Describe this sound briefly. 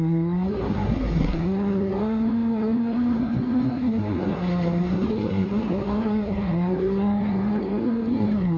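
Nissan Sunny race car's engine heard from inside the caged cabin on track, pitch climbing under acceleration and dropping several times as the driver lifts off and shifts gears.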